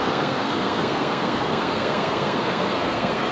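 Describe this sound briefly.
Muddy floodwater rushing fast through a swollen creek channel: a steady, even roar of water.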